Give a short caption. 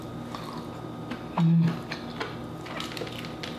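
Close-miked eating of a seafood boil: chewing, sucking and smacking on crawfish and lemon, with scattered small clicks and cracks of shell.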